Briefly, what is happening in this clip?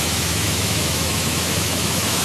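A swollen, muddy river in flood rushing fast: a steady, loud rush of water noise.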